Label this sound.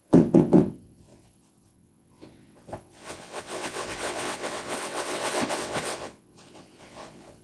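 food container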